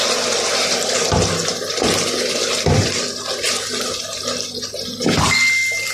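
Chili con carne sizzling in a frying pan while a wooden spatula stirs it, knocking against the pan four times. A short steady high beep sounds near the end.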